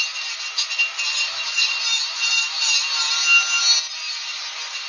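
Cordless right-angle power tool running at low speed, spinning a 3M Roloc bristle disc against an aluminum engine case to scrub off old gasket material: a steady high whine with scratchy rubbing.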